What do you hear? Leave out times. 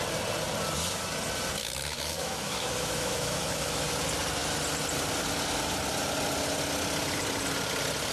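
Engines of a line of vintage farm tractors running steadily as they drive slowly past one after another.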